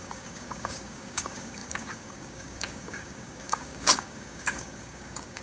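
Newborn puppy suckling from a small nursing bottle: faint, wet clicks and smacks of its mouth working the teat, irregular, about one or two a second, the loudest about four seconds in.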